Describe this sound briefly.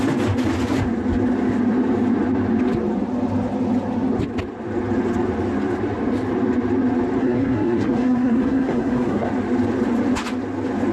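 Steady hum of a kitchen appliance motor running.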